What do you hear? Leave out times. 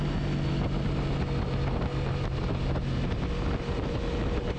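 Gabro Stage 3 tuned Aprilia Tuono V4 engine under way, its pitch climbing and dropping in repeated sweeps as the bike accelerates and backs off.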